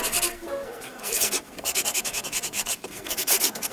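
Writing on paper by hand: quick scratchy strokes in several short spurts.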